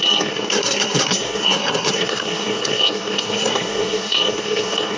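Computer keyboard keys clicking irregularly, a few keystrokes a second, as code is typed, over a steady low electrical hum.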